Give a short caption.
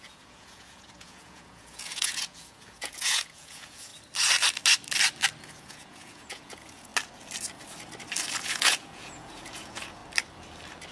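Green husks being torn and stripped off fresh ears of corn by hand.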